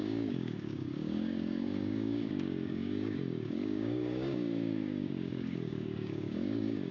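Pit bike engine, a small single-cylinder four-stroke, heard onboard, revving up and down several times as the throttle is opened and closed over a tight, rough dirt trail.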